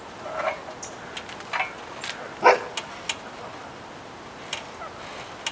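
Dog barking: a few short barks, the loudest about two and a half seconds in, with scattered sharp clicks and taps between them.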